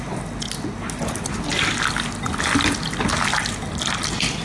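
A bare hand squeezing and kneading raw chicken pieces in a marinade of soy sauce and seasonings in a bowl, giving irregular wet squelches and small sticky clicks.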